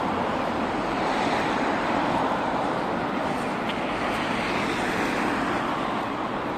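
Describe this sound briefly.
Road traffic on a wide multi-lane road.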